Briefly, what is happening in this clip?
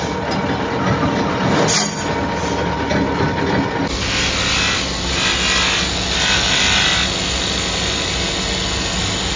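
An electric abrasive grinding wheel grinding the edges of a stack of steel fork blanks.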